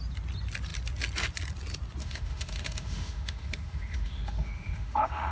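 Steady low wind rumble on the microphone with scattered sharp ticks, and a dog giving a short pitched cry about five seconds in.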